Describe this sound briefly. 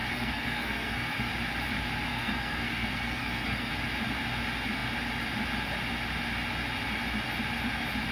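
CNC router spindle spinning up.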